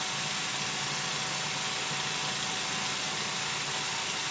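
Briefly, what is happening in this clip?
Machinery running steadily.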